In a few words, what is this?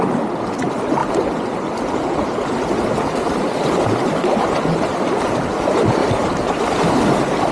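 river rapids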